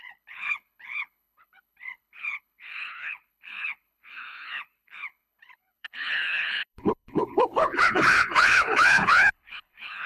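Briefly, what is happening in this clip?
A primate calling.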